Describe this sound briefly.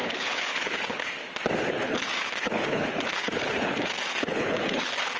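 A 200-shot consumer fireworks cake with 0.8-inch tubes firing a rapid, continuous barrage of launches and bursting breaks.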